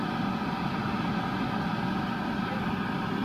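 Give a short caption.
Steady outdoor market-street background noise: an even, engine-like rumble with no distinct events.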